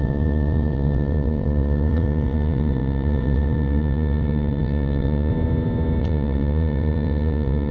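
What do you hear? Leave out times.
Airbus A320 jet engines heard from inside the passenger cabin: a steady drone, a low rumble with several held whining tones over it.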